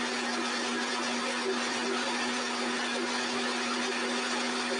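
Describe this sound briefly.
Electric stand mixer running steadily with its whisk attachment, whipping egg whites: a constant motor hum and whirr.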